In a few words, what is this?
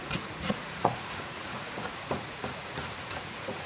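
cleaver chopping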